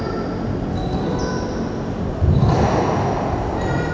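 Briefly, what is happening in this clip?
Squash players' shoes squeaking on the wooden court floor during a rally: many short, high squeaks scattered through, over a steady background noise.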